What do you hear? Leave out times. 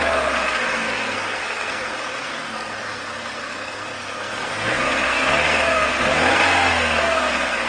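1997 Mercedes-Benz A-Class four-cylinder petrol engine idling and being revved.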